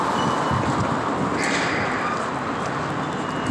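Footsteps of a person walking on a concrete sidewalk, a steady run of soft footfalls over constant street noise.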